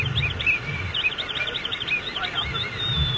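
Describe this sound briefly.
White-water river rapids rushing steadily around an inflatable raft, with a high, warbling whistle-like call repeating rapidly through most of it and a few low rumbles now and then.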